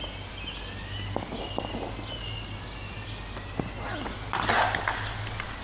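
A sharp crack of a cricket bat striking the ball, about four and a half seconds in, followed by a short burst of noise. Before it there are a few faint knocks over quiet open-ground ambience.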